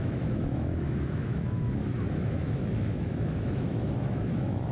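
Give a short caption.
Piranha P190R pit bike's 190cc four-stroke single-cylinder engine running under throttle on a dirt motocross lap, recorded close up from on board the bike.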